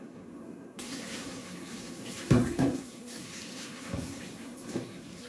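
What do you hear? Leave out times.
Stuffed kachoris deep-frying in ghee in an iron karahi on a low flame, the oil bubbling and sizzling around them, with a steady low hum underneath.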